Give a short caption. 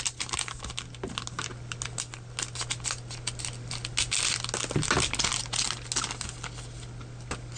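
Foil booster pack of Japanese Pokémon cards crinkling in the hands and being torn open.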